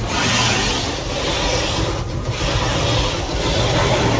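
Automatic car wash spraying water over the car, heard from inside the cabin: a steady hiss that dips briefly about every two seconds.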